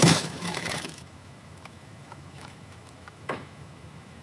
Valici, Rjecina river, Walking on ice
Walking and braking ice - frozen Rjecina river.